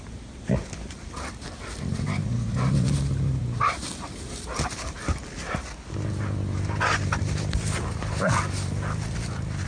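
A dog and a cornered bobcat in a standoff: low, steady growling in two long stretches, broken by a few short, sharp snarls or cries, the loudest about eight seconds in.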